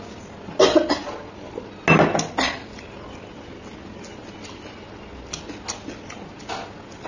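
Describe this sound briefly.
Stainless steel tumbler and plate clanking.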